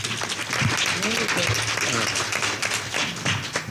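Audience applauding, a dense patter of many hands clapping, which stops suddenly near the end.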